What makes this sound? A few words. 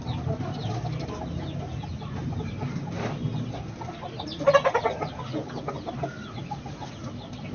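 chicken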